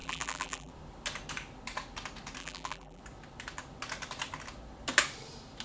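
Computer keyboard typing: runs of quick keystrokes broken by short pauses, with one louder key strike about five seconds in.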